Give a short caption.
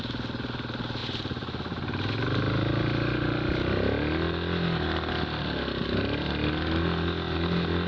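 Off-road motorcycle engine ridden along a snow-covered track.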